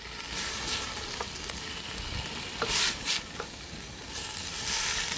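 Wooden spoon stirring soup in a stainless steel pot over a charcoal fire, with short scrapes and knocks against the pot, the loudest about three seconds in, over a steady sizzle.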